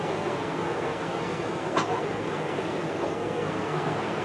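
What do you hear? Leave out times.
Deep, steady machinery rumble with humming undertones from large ship engines passing close on the river.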